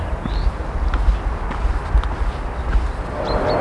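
A hiker's footsteps on a forest floor of grass, twigs and dry branches, walking away, over a steady low rumble.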